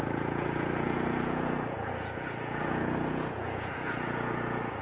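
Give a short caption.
Yezdi Roadster's 334 cc single-cylinder engine and exhaust running steadily while riding through bends at around 30 km/h. The engine note rises and falls with the throttle and dips briefly a few times.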